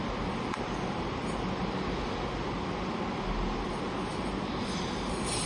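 Steady low room noise, a hiss with a low rumble, and no bowl ringing. Near the end a short scuffing rustle as hands turn the metal singing bowl.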